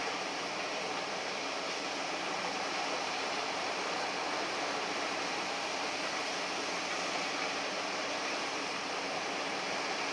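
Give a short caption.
Ice being loaded into a fishing boat's hold: ice tipped from a truck's raised container runs through a loading machine and chute, a steady rushing hiss over a faint machine hum.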